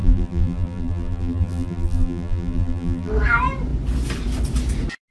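A domestic cat meows once, a short wavering call about three and a half seconds in, over a steady low rumble. A burst of hissy noise follows, then the sound cuts off abruptly.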